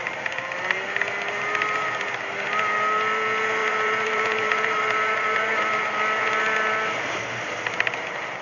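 Snowmobile engine running at speed, its note holding steady with two small rises in pitch, then easing off about six and a half seconds in as the throttle is let go. A couple of sharp clicks follow near the end.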